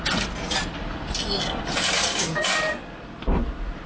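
Car park pay machine handling a ticket and coin payment: a series of short mechanical rattles and clicks, then a single thump about three and a half seconds in.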